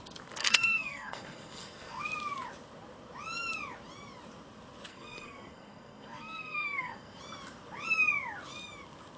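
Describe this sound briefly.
Very young kittens mewing.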